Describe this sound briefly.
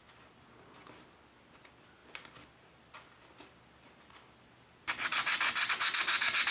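Small wooden model-ship part being sanded with fast back-and-forth strokes.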